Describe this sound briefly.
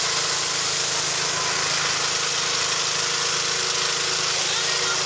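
Gas-engine pressure washer running steadily, with the hiss of its water jet spraying onto the pavement and tarps.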